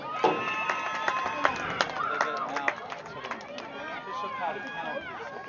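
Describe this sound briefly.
Spectators and players shouting at a girls' field hockey game, high-pitched calls rising and falling.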